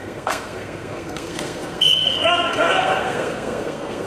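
A referee's whistle sounds once about halfway through, a sudden shrill steady tone that starts the wrestling bout, over voices in the hall. A single sharp clap comes shortly after the start.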